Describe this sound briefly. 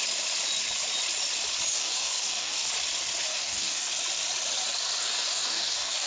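Steady rush of running water at a garden koi pond.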